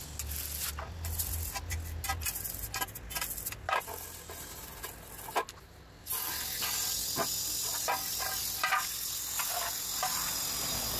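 A toothbrush scrubbing a soapy sheet-metal tray on concrete, with a few sharp knocks and clicks, then a garden hose nozzle spraying water in a steady hiss from about halfway through.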